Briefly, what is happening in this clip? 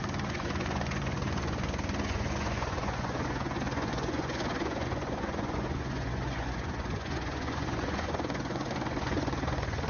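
Single-engine helicopter flying low and close, its main rotor beating steadily with a deep, even throb.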